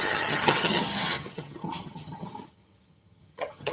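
Water running steadily from a tap into a container to soak paint off for cleaning, shut off about a second in. Then come a short spell of rubbing and handling noise and a few light knocks near the end.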